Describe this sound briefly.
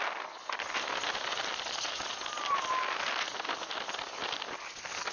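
Water from a garden hose spray gun jetting against a motorhome's bodywork.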